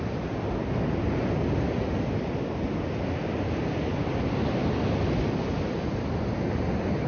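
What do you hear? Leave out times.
Mediterranean Sea waves breaking and washing up a beach.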